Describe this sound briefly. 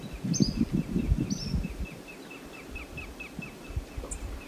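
Steady rush of river water with a long, fast-pulsed high trill over it and a few brief high chirps.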